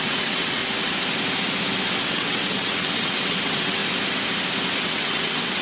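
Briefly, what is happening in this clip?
Steady, even hiss in the cockpit audio of a Cessna 172 in flight.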